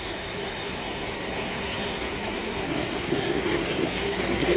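Steady outdoor city noise with a low engine hum that rises slowly in pitch and grows louder over the last couple of seconds, like a vehicle approaching.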